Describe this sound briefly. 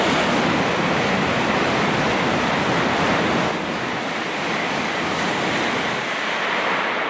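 Tokaido Shinkansen bullet trains passing through the station at speed.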